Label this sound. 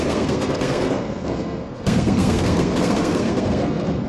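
fireworks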